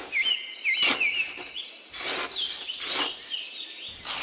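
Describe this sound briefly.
Small birds chirping over and over throughout.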